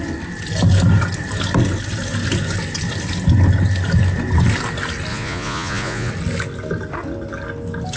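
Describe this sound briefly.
Kitchen sink tap running, in two long runs with a short break between, the water splashing into the sink basin and a plastic container. A few knocks of dishes and containers being handled come before and between the runs.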